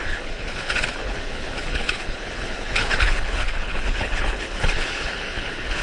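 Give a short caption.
Surf crashing and wind rumbling on a body-worn camera microphone, with the rough rhythmic clatter of a spinning reel being cranked while fighting a fish.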